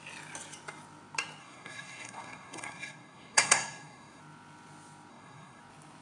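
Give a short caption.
Metal ladle stirring a thin liquid in a stainless steel pot, knocking and scraping against the pot's sides in a few sharp clinks.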